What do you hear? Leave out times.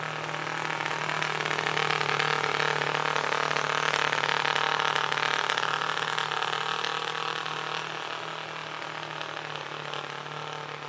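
Homemade 138 cc water-cooled twin-cylinder four-stroke gasoline engine of a model boat running steadily at speed.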